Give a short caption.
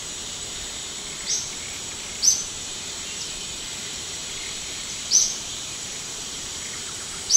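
Steady high-pitched drone of forest insects.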